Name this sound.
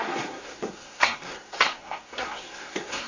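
fire iron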